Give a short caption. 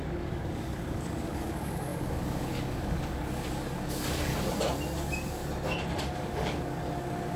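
Cabin sound of a Wright-bodied Volvo single-deck bus: its diesel engine drones steadily under scattered knocks and rattles from the seats and floor, which the uploader reports as faulty and moving.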